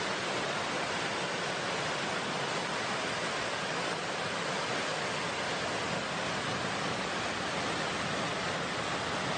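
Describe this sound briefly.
Steady rush of a waterfall and the stream running over rocks, a constant loud hiss of falling water.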